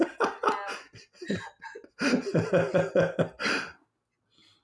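A person's breathy exhale, then laughter in quick, evenly spaced voiced pulses, stopping a little after three and a half seconds in.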